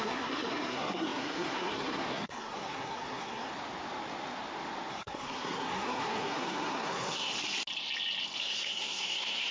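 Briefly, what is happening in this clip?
Steady rush of a shallow river flowing over stones, changing in level at several cuts.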